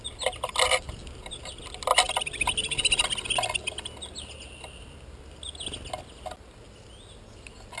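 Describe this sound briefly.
Finches at a tube seed feeder: irregular clicks and knocks from the birds landing on and pecking at the feeder and its tray.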